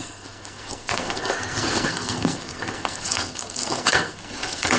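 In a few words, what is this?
plastic tubing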